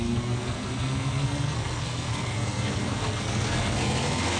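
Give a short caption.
Subaru Impreza WRX STi Version V's turbocharged flat-four engine idling steadily, heard first from inside the cabin.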